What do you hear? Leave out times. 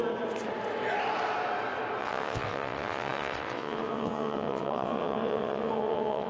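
Many voices talking at once in a large echoing sports hall.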